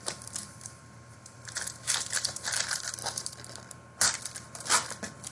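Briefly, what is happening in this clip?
Plastic wrapper of a trading card pack being torn open and crinkled by hand.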